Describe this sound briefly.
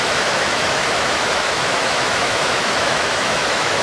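Heavy rain falling steadily, a dense even hiss with no single drops standing out.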